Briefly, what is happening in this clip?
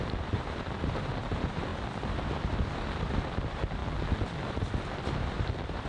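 Heavy rain pouring down in a loud, steady hiss.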